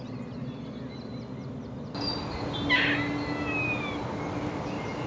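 An unseen animal in the treetops gives a cat-like mewing call about two and a half seconds in, then a couple of fainter falling calls. The listener guesses it is a young bird of some kind. Faint chirps of small birds come before it.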